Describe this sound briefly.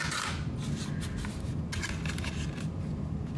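Paper wrapping crinkling, scraping and tearing as a take-away fried peach mango pie is unwrapped and handled.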